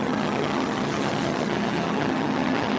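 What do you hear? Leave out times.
Engines of IMCA Hobby Stock race cars running loud and steady as they circle a dirt oval track.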